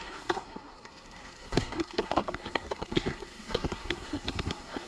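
Mountain bike riding down a dirt trail: tyres on loose ground with frequent irregular rattles and knocks from the bike jolting over bumps, over a low rumble of wind on the microphone.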